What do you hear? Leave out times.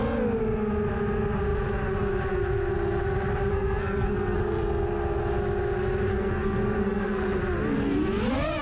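FPV freestyle quadcopter's brushless motors and propellers buzzing steadily.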